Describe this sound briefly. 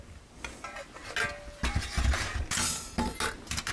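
Thin titanium panels and plate of a folding wood stove clinking and knocking against each other as they are handled and fitted into place: a run of light metallic clicks and taps.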